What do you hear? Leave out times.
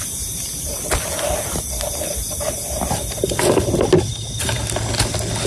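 Dry rice straw and stubble crunching and rustling.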